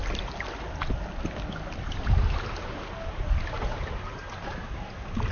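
Shallow water sloshing and trickling around a wader's legs, with small scattered splashes and clicks.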